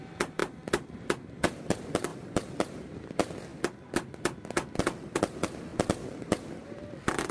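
A 100-shot fireworks cake firing, its shells bursting in sharp bangs several times a second, irregular and overlapping. Near the end the reports come thicker and run together.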